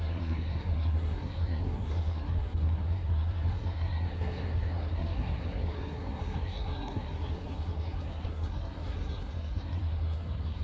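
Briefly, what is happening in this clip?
Distant CSX freight train's diesel locomotives approaching, a steady low rumble, with small birds chirping over it.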